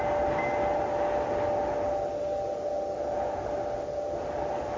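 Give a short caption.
Wind blowing in gusts.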